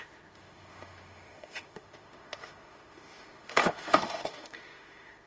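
Glossy cardboard box being opened by hand: a few faint taps at first, then a short burst of cardboard scraping and rubbing about four seconds in as the lid comes up.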